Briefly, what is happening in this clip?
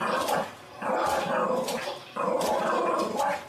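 Dogs barking.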